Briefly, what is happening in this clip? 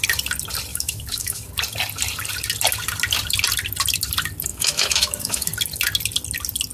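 Internal aquarium filter running: water from its outlet splashing and dripping at the surface over a steady low motor hum, with dense irregular clicks throughout.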